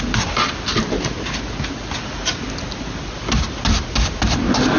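Large flat paintbrush dabbing short strokes of acrylic paint onto a stretched canvas: faint, irregular light taps and brushing scratches, thinning out in the middle and bunching again near the end before the sound cuts off suddenly.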